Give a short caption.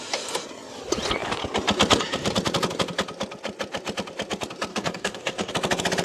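Small single-cylinder air-cooled diesel engine being pull-started from cold: about six pulls, each a short burst of rapid chugging as it cranks and partly fires without catching, with pauses between.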